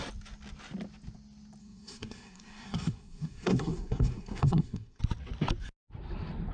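Irregular knocks and thumps on a small fiberglass fishing boat as a netted fish is brought aboard and gear is handled, loudest in the middle. Near the end the sound drops out for a moment, then gives way to a steady rush of wind and water.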